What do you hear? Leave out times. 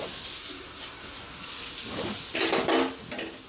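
Metal trays and a pan being handled.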